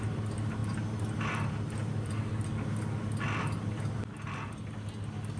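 Steam traction engine running slowly: a steady low mechanical hum, with a short hiss of steam about every one to two seconds.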